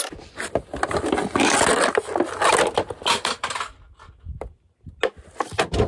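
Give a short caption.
Clicks, taps and rattles of hard plastic and metal parts being handled and pried at while the window switch is worked loose from the truck's door panel, with a couple of stretches of scraping.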